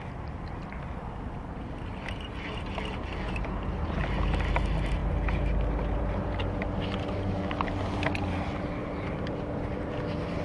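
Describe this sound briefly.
Outdoor wind and water noise on the microphone.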